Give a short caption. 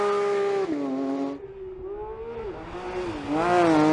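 Porsche 911 GT3 (992)'s naturally aspirated 4.0-litre flat-six revving high on track, its pitch rising and falling through shifts.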